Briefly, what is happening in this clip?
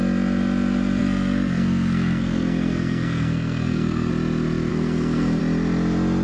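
Ducati Hypermotard 950 SP's L-twin engine under way. The revs climb and fall several times as the rider accelerates and eases off.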